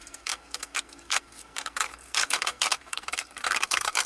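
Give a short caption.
Handling of Ryobi Link plastic toolboxes: a run of sharp clicks, clacks and rattles as the rolling box's telescoping aluminium handle is worked and the boxes and their latches are handled.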